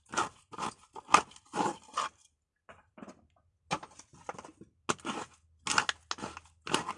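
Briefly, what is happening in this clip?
Coconut meat being pried and scraped out of the hard shell with a hand tool for copra: quick runs of sharp cracking and crunching strokes.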